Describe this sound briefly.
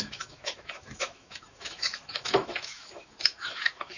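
A small child eating: irregular clicks and taps of plastic training chopsticks against a stainless-steel divided bowl, with chewing and mouth sounds.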